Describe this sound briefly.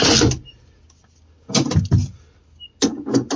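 Cordless drill-driver running in short bursts, driving a nut onto a battery terminal stud, with metal clicks of tools on the terminal between the runs.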